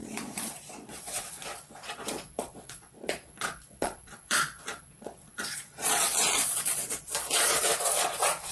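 Handling and rustling of a small gift box's packaging as it is opened. Soft crackles and short scrapes get busier and louder past the middle, with one sharper sound shortly before the end.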